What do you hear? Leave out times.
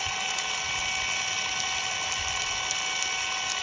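A small electric motor whines steadily under a continuous hiss of spraying water, with a few dull low thumps.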